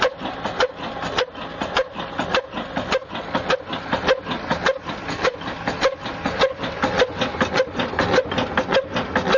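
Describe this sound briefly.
Old horizontal black oil (heavy-oil diesel) stationary engine running steadily, a slow, even beat of sharp knocks from each firing stroke over a constant mechanical hum.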